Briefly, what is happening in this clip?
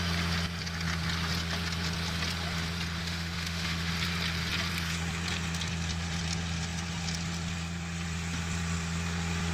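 John Deere 1025R compact tractor's three-cylinder diesel engine running steadily under load, driving a rear-mounted rotary tiller through the garden soil. A steady hiss sits over the engine's low drone.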